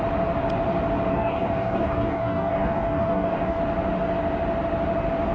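Distant jet airliners at the airport: a steady, even rumble with a constant whine running through it.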